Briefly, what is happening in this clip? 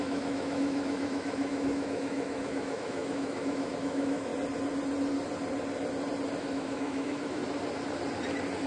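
Electric counter-rotating-brush carpet scrubbing machine running steadily, its twin brushes scrubbing the carpet pile.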